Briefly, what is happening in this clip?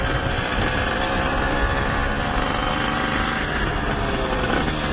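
LEM LX4 mini motocross bike's small two-stroke engine running under load while riding, its pitch rising and falling as the revs change, picked up by a microphone inside the rider's helmet. The repaired clutch is gripping rather than slipping.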